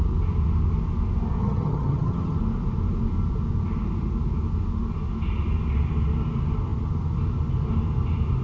Utena, Lithuania, fence at abandoned building
abandoned building (20 years ago it was cult coffee) in the middle of the town. contact mics on the fence surrounding the building